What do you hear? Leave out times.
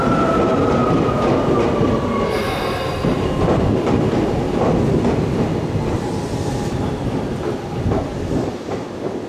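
Tokyu 8500 series field-chopper-controlled electric train slowing down.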